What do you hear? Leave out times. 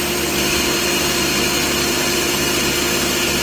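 Ecovacs Deebot robot vacuum-mop running at maximum suction.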